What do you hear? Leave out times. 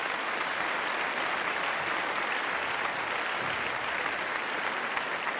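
Applause.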